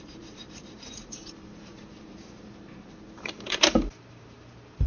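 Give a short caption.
Soft scraping and rubbing on a baked sponge cake sheet lying on parchment paper, in light scratchy strokes.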